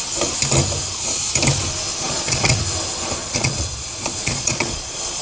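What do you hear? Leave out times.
Metal clinks, scrapes and knocks of a wrench working the nuts and washers on a stainless steel pipe flange as it is bolted to a water tank panel, over a steady hiss.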